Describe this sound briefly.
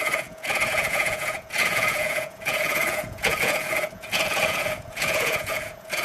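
Wood lathe running while a hand-held turning tool cuts into a spinning wooden cylinder: a steady motor hum under the scraping of the tool on the wood.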